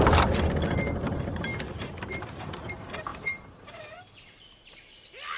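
A sudden loud crash followed by rattling and clattering that dies away over about four seconds.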